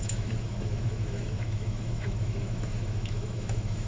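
Someone chewing a bite of chicken: faint, scattered clicks and mouth sounds, with one sharper click just after the start, over a steady low hum.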